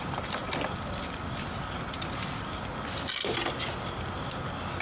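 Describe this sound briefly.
Hand ratchet wrench working the screws of an aluminium battery case: scattered light clicks and ticks.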